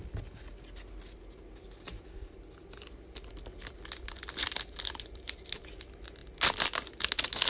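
A foil wrapper of a pack of football trading cards being torn open by hand. It starts with light handling clicks, then crinkles and tears, loudest in a burst near the end.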